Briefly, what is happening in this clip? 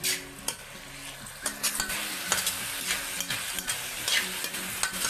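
Metal spatula scraping and knocking against a kadai while stir-frying chopped vegetables in sauce.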